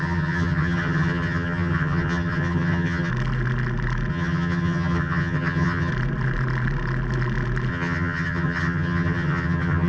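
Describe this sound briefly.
2019 Can-Am Maverick Trail 800 side-by-side's Rotax V-twin engine running at a steady speed, an even drone with no revving up or down.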